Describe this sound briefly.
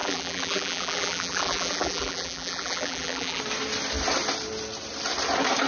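Bagless upright vacuum cleaner running over carpet and sucking up coins and small debris, a continuous crunching rattle of bits clattering through the nozzle into the dust cup over the motor hum.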